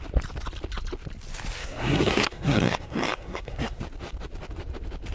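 Freezer frost scraped up with a spoon and crunched in the mouth close to the microphone: a dense run of small crackling crunches, with a louder spell of crunching in the middle.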